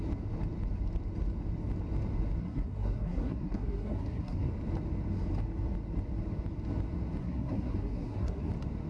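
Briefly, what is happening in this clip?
Cabin noise of a Boeing 737-800 taxiing: a steady low rumble from its CFM56 engines at taxi power and the wheels rolling on the taxiway, with a faint steady whine above it and a few light knocks.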